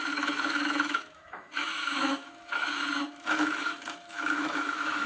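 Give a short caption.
Skew chisel taking a peeling cut on wood spinning in a lathe.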